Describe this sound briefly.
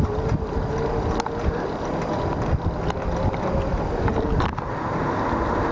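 Wind buffeting an action camera's microphone and mountain-bike tyres rolling on asphalt: a loud, steady rush with heavy rumble and a faint tone that drifts up and down in pitch.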